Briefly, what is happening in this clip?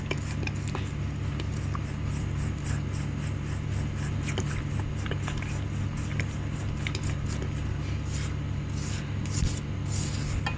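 A plastic spoon stirring mashed bananas into creamed butter and brown sugar in a stainless steel mixing bowl, knocking and scraping against the metal side.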